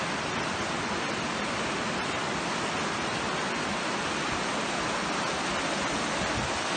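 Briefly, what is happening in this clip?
Fast mountain river rushing through whitewater rapids over rocks: a steady, unbroken roar of water.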